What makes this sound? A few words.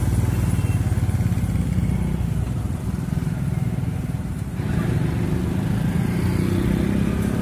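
road traffic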